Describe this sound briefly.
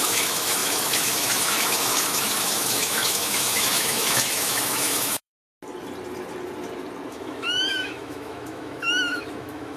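Handheld shower head spraying water over a kitten in a bathtub.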